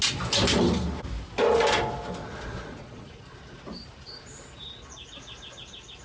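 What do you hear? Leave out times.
A heavy 5-horsepower dust-collector motor assembly knocking and scraping against the cyclone's resin housing as it is heaved into place by hand.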